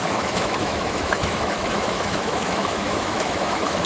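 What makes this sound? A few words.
flowing water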